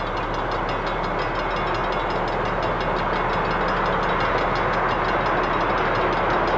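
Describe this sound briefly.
Steam locomotive J1211 working an excursion train, its running noise growing slowly louder as it approaches.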